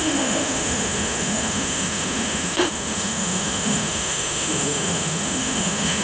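Steady high hiss over the noodle pot on its gas burner, with one sharp clink of the metal spoon against the pot about three seconds in.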